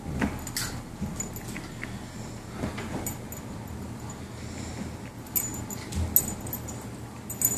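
Small dog's metal collar tags clinking faintly and irregularly as the dog shifts about and mouths a toy on soft bedding, with light rustling and scattered clicks.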